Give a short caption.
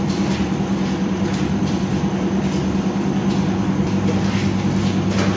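A steady low hum with two constant tones, like a running appliance or motor, and a few faint knocks now and then.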